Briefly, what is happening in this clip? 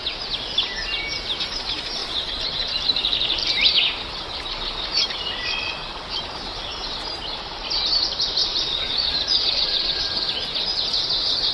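Chopped onion frying in oil in a pan: a faint sizzle with crackling that swells and fades in patches.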